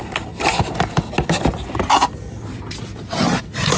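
Cardboard box scraping and rubbing as a three-section serving dish is pulled out of it, with a scatter of small clicks and knocks.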